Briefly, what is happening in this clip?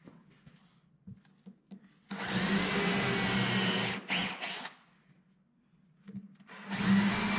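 Cordless drill boring into a thick alder slab in six short runs, its motor whining under load and stopping between holes.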